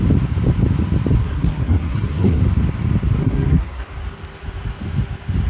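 Moving air buffeting the microphone: a low, irregular fluttering rumble that eases about three and a half seconds in.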